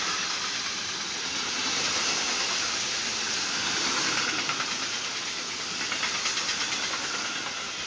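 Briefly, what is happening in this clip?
A freight train hauled by an electric locomotive passes close by.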